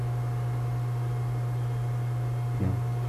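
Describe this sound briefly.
Steady low electrical hum.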